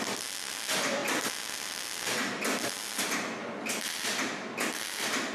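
MIG welder arc crackling on sheet steel in short welds of about a second each, five in a row with brief pauses between. It is filling the pinholes in the welded seams of a car door patch panel.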